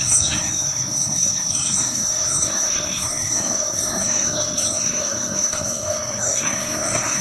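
Summer woodland ambience: a bird calling in a steady series of short high chirps over a continuous high-pitched insect drone, with a couple of light knocks near the end.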